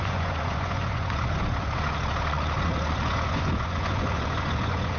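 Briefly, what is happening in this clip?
Heavy engine of an old crawler tractor running steadily under a chain pull.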